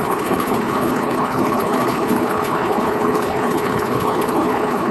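8mm film projector running steadily, its motor and film transport making an even mechanical whir and clatter.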